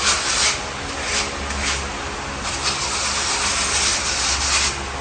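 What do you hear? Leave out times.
Rubber grout float scraping and smearing wet, gritty tile grout across floor tiles and into the joints, in repeated back-and-forth strokes, over a low rumble that swells and fades.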